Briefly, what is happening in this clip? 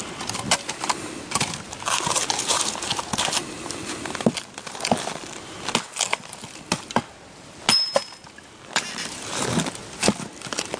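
Axe splitting firewood on a chopping block.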